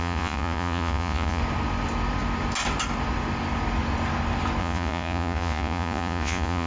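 Scattered light clicks of a screwdriver and hands on the sheet-metal casing of a Panasonic inverter air-conditioner outdoor unit being taken apart, with a sharper double clatter about two and a half seconds in and another click near the end, over a steady low rumble.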